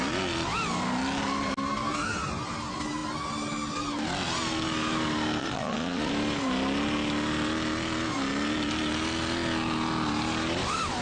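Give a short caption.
Drifting BMW's engine revving, its pitch rising and falling again and again through the slides, over tire squeal from the spinning rear tires.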